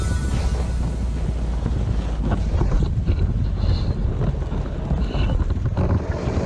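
Wind buffeting the action camera's microphone, mixed with an alpine snowboard's edge scraping over packed snow as the rider carves. The rushing noise holds steady throughout.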